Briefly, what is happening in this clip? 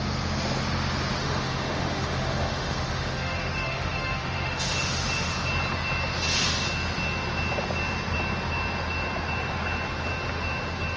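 BNSF diesel locomotive running at low throttle: a steady, deep engine rumble.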